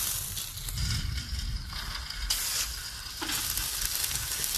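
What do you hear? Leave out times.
Chicken drumettes sizzling and crackling on a wire grill over charcoal as sauce is basted onto them, with scattered sharp pops.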